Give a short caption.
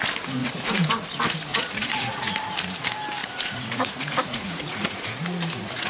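Bamboo stilts knocking on a dirt path in irregular sharp knocks as a child walks on them, with voices talking throughout.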